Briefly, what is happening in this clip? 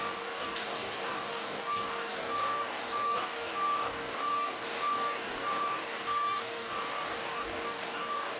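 A warning beeper sounding at an even, rapid rhythm over the steady running of a truck engine driving a truck-mounted loader crane, with a steady hum underneath.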